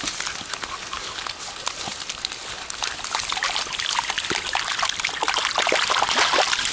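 Miniature schnauzer puppies splashing through shallow pond water: a continuous run of small, quick splashes that grows louder about halfway through.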